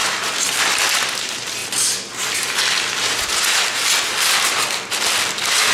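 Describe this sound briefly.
Large sheet of brown kraft paper crumpled and twisted by hand: aggressive crinkling in continuous surges of crisp crackles, with a few brief lulls.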